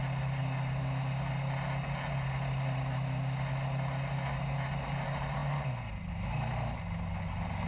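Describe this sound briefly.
Onboard sound of a single-seat off-road racing buggy's engine running hard on a dirt track.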